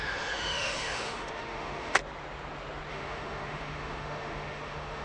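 Baitcasting reel spool whining during a cast, several tones falling in pitch together as the spool slows and stopping about one and a half seconds in, then a single sharp click, over a steady low background rumble.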